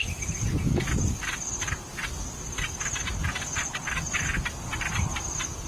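Insects trilling steadily at a high pitch, a cricket-like pulsing chorus, with many short chirps over it. A low rumble rises about a second in.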